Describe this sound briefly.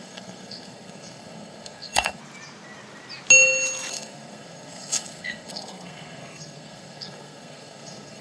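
Scattered short bird chirps.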